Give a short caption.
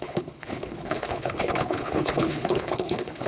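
Quail pecking at pellet feed in a plastic feeder dish: rapid, irregular tapping and clicking of beaks on the plastic and the feed.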